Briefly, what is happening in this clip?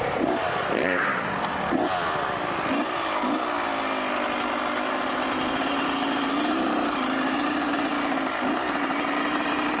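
Kawasaki KX100 two-stroke dirt bike engine running at low speed, its pitch rising and falling with the throttle.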